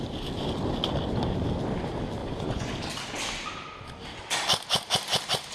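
Muffled rumble and scuffing of a player moving with an airsoft rifle. A little after four seconds in comes a rapid string of about six single airsoft rifle shots, roughly five a second.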